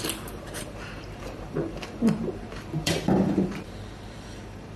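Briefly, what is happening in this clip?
Close-up chewing of a mouthful of fresh leafy greens and rice noodles, with small wet mouth clicks and crunches.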